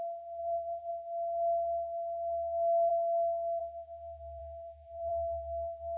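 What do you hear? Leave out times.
Feedback drone from an Empress ZOIA Euroburo running the Feedbacker patch, a reverb fed back into itself through a chain of EQ filters: a single steady, pure mid-pitched tone that swells and eases in loudness, over a faint low rumble.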